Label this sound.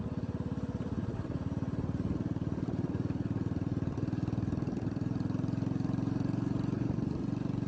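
motorcycle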